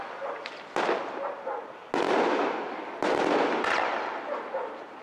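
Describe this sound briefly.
Aerial firework shells bursting.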